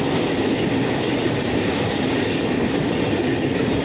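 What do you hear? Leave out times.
Freight train approaching and running through a station.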